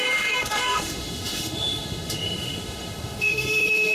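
Vehicle horns honking: one horn blast about a second long near the start, then another horn sounding steadily from near the end.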